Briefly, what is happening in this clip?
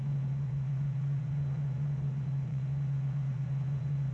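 E-Flite Opterra's electric motor and propeller humming steadily at cruise throttle, with wind rushing past the onboard microphone.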